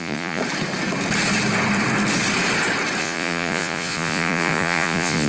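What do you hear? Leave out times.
Film sound of sea water churning and splashing around a wooden fishing boat, over a steady low rumble.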